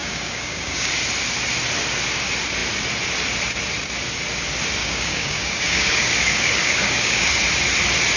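Steady hiss of high-pressure water spray from a car wash attendant's hand-held prep wand and the tunnel's equipment. It steps louder about half a second in and again about five and a half seconds in, as the wand is turned on the front of the car.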